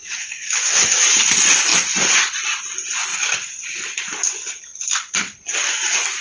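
Rustling and handling of TV packaging (cardboard, foam and plastic), irregular, with a few sharp clicks around the middle.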